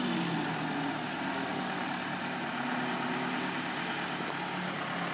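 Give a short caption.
Case 430 skid steer's diesel engine running as the machine drives on a dirt track.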